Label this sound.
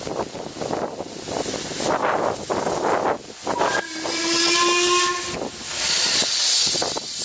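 steam locomotive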